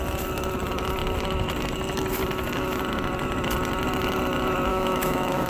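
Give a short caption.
Remote-control model barge's motor running at a steady pitch, a buzzing whine with several overtones.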